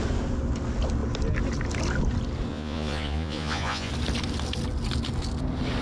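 Small trout splashing at the water's surface as it is reeled in and scooped into a landing net, with a run of short splashes through the middle, over steady wind noise on the microphone.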